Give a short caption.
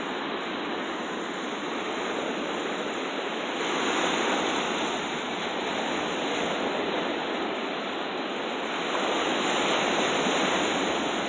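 Sea surf washing onto the beach.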